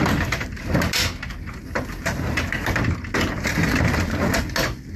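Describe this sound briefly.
Plastic clicks, creaks and scrapes from an HP LaserJet Pro 4001n's plastic side cover being pried off its snap latches with a flathead screwdriver, with a few louder knocks among irregular small clicks.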